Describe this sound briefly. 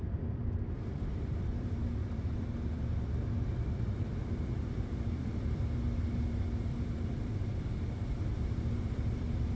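Steady road and tyre noise with engine drone inside a Hyundai Elantra's cabin at highway speed, over a constant low hum.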